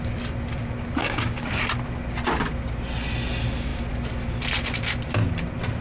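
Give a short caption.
Packs of trading cards being torn open and the cards handled.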